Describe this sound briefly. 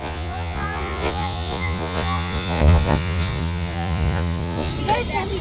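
Indistinct voices murmuring in the background.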